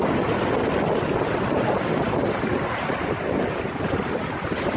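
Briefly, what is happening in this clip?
Steady rush of water as a sailing yacht's hull cuts through the sea and churns its wake, with wind buffeting the microphone.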